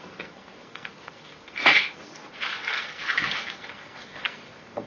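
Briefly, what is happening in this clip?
A sheet of paper being handled on a tabletop: soft rustles and a few light clicks and knocks.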